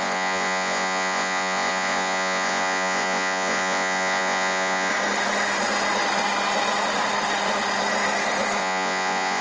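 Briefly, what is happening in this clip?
Mallory Flash Black 450-watt blender running steadily, blending pineapple peels and cores with water into a thick juice; the motor holds one steady pitch throughout.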